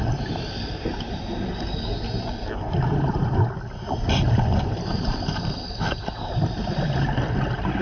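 Muffled underwater sound of divers' exhaled air bubbling and gurgling in repeated low surges, with a few sharp clicks.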